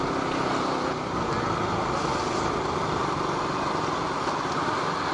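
KTM RC 200 motorcycle under way, its single-cylinder engine running steadily under a constant rush of wind and road noise.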